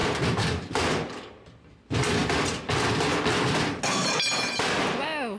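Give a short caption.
Sheet-steel gun safe being forced open with a sledgehammer and a pry bar: many loud metal bangs and clanks, with longer stretches of scraping and squealing metal as the door is levered.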